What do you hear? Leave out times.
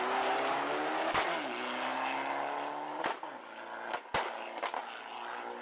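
Mitsubishi Lancer Evolution IX race car's turbocharged engine at full throttle as it passes close and pulls away uphill, its pitch climbing and dropping back with each upshift.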